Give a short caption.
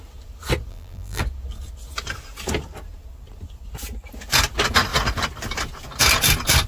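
Small metal curtain rings clacking and rattling on a curtain rod as the curtain is handled and slid along it. There are scattered clicks and knocks first.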